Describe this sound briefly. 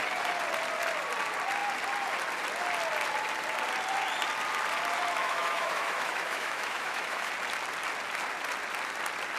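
Live theatre audience applauding steadily, with a few voices calling out over the clapping.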